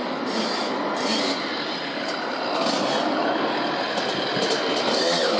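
Kawasaki KX65 two-stroke dirt bike engine running, faint at first, then much louder about four and a half seconds in as the bike comes up close, its pitch rising and falling as the throttle is worked.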